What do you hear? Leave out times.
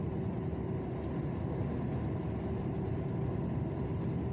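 Steady running noise of a road vehicle cruising on a highway: engine and tyre noise on asphalt with a constant hum.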